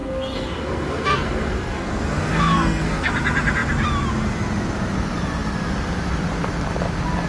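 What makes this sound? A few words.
gull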